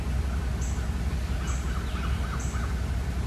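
Outdoor ambience: faint bird calls, with a quick run of short calls about one and a half seconds in and a brief high chirp about once a second, over a low steady rumble.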